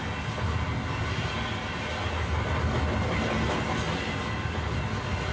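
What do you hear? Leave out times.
A train running along the tracks.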